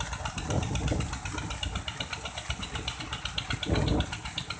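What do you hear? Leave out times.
Diesel engine running steadily with a fast, even beat while it drives a water pump, over the rushing of water pouring from the outlet pipe. A few louder low thumps stand out now and then.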